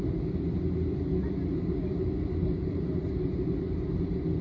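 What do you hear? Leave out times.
Steady low rumble of a jet airliner taxiing, heard from inside the passenger cabin.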